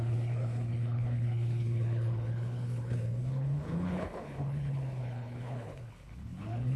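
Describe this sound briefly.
Off-road truck engine revving as it ploughs through deep mud.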